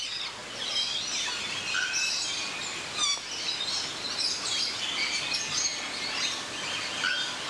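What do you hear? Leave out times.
Many birds chirping and twittering together in a dense chorus.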